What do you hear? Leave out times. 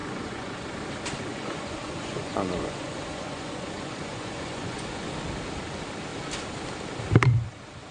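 Outdoor street ambience.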